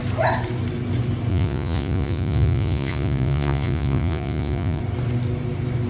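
A steady low motor hum runs throughout, with a brief high, rising squeak about half a second in.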